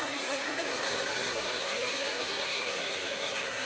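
Radio-controlled scale model truck driving past, a steady mechanical hum and whine from its drive train.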